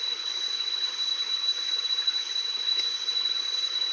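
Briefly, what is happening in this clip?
Forest insects calling.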